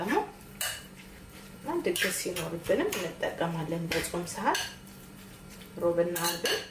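Metal spoon stirring soaked injera pieces in a ceramic bowl, with repeated clinks and scrapes against the bowl. A voice chants in short stretches between the clinks.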